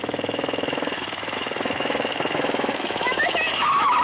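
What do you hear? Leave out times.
Motorcycle engine running with a rapid, even exhaust beat as the bike rides up the road.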